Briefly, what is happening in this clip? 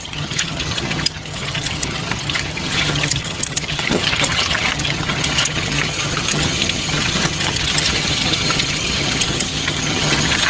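Mountain bike rolling along a dirt forest singletrack: steady tyre noise on the trail with many small clicks and rattles from the bike.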